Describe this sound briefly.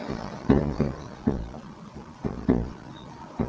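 Irregular knocks and thumps on a car's hood, about fifteen of them, heard from inside the cabin as someone fumbles at the front of the hood to open it.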